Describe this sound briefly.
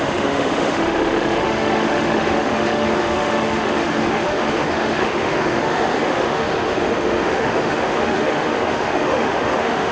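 Quicksilver ultralight's engine running steadily in flight, with air rushing over the microphone in the open cockpit.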